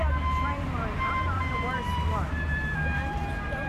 Worlds Worst Busker - The Mall, Central Park, New York, USA
A penny whistle player trying his luck in Central Park. Recorded with a Sound Devices Mix Pre 3 and 2 Beyer lavaliers.